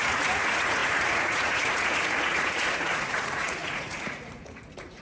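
Audience applauding, fading away over the last second or so with a few last scattered claps.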